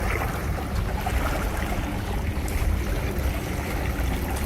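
Seaside ambience: an even wash of sea water with a steady low rumble, as of wind on the microphone.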